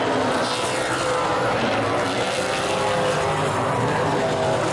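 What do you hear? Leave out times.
Several super late model race cars' V8 engines running at racing speed as they go past, several engine notes at once, their pitch rising and falling as the cars pass.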